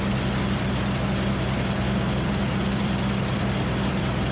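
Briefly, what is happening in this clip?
Circular sawmill running steadily, its big blade spinning free between cuts while the log is set on the carriage, a constant hum with no change in load.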